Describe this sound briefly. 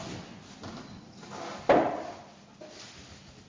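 Unboxing handling: packaging rustling and scraping while an air purifier is pulled out of its carton.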